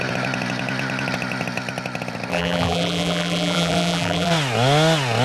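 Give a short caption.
Husqvarna two-stroke chainsaw running at a steady, lower speed.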